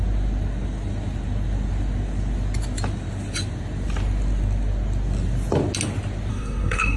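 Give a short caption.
Steady low hum.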